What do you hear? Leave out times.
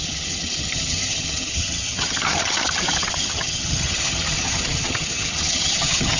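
Butter sizzling and frying in a pan: a steady hiss that swells in patches, with scattered sharp clicks and knocks.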